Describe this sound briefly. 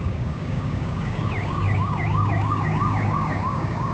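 Emergency vehicle siren sounding over a steady low traffic hum. It starts as a slow wail falling and rising in pitch.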